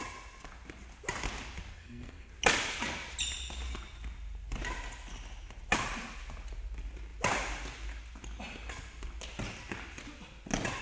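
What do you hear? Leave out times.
Badminton rally.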